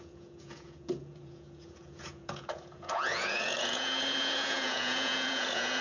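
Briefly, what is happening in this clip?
Electric hand mixer whirring as it creams softened butter and brown sugar in a glass bowl.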